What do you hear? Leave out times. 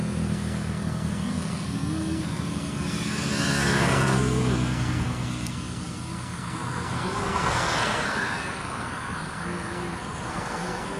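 A motorcycle engine idling steadily close by, while road traffic passes several times.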